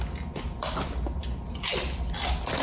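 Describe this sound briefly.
A crinkly foil-lined potato chip bag (Zapp's kettle chips) rustling in irregular bursts as a hand reaches into it and lifts it, mixed with crunchy chewing of chips.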